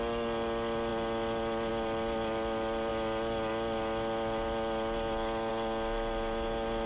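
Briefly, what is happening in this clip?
Tomos XL 45 moped's 49 cc two-stroke engine with a Tecno Bullet exhaust, running at a steady cruising speed on the road.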